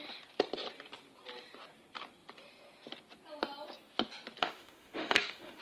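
Several sharp taps and knocks from hands and a plastic lid working slime on a board, the loudest about five seconds in, with quiet, indistinct child's speech between them.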